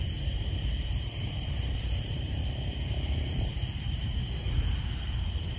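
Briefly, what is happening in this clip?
Night insect chorus: a steady high trill.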